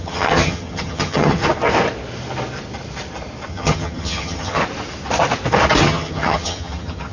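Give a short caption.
Boxing gloves thudding in irregular punches and blocks during sparring, with the feet shuffling on dirt. The blows come in flurries.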